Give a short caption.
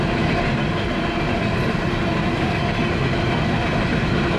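Empty steel coal hopper cars of a freight train rolling steadily past, wheels running on the rails with a steady ringing tone in the noise.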